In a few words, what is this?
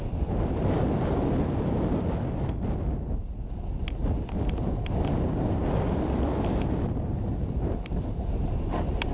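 wind noise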